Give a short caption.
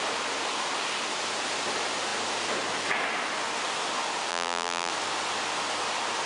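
Industrial wide-belt panel sanding machine running, a steady loud rushing noise of abrasive on board.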